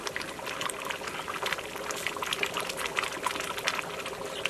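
Pot of potato greens at a hard, rolling boil over a wood fire: steady bubbling with many small irregular pops.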